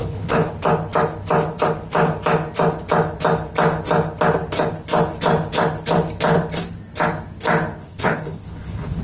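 Cleaver chopping red chilies on a wooden cutting board: an even run of knife strikes, about three a second, that stops about a second and a half before the end.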